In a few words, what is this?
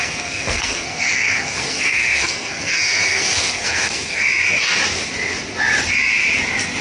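bird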